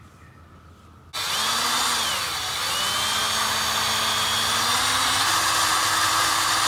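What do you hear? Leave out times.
Power drill spinning a stirring rod in a plastic mixing cup of paint, mixing in the hardener.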